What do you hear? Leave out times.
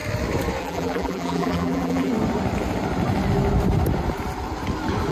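Town street ambience.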